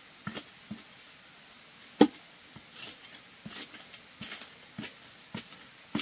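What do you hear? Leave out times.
Scattered knocks and taps at an irregular pace, like hands working with objects or tools.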